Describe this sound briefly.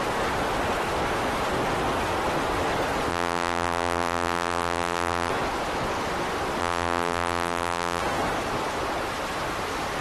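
A string of firecrackers going off in a rapid, unbroken crackle of bangs, very loud.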